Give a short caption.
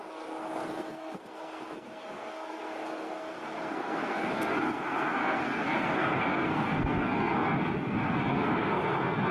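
Airbus A320 jet engines on the landing rollout.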